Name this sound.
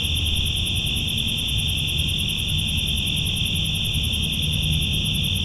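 cricket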